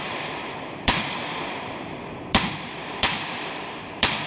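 Five 9mm pistol shots from a Glock, unevenly spaced about a second apart, each trailing a long echo off the walls of an indoor range.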